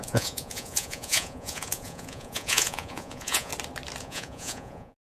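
Foil wrapper of a hockey card pack being torn open and crinkled by gloved hands: a run of quiet crackles and crinkles that cuts off abruptly about five seconds in.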